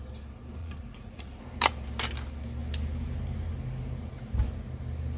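Plastic opening picks clicking and scraping against a phone's frame as the glued screen is pried up, with two sharp clicks about two seconds in and another near the end, over a low steady hum.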